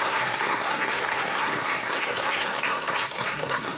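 An outdoor audience applauding after a speech, dense steady clapping that begins to fade near the end.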